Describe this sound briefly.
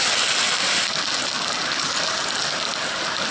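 Pork belly and aged kimchi sizzling loudly on a round camping griddle pan while being stirred.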